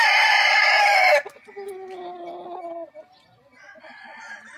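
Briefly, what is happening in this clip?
Roosters crowing.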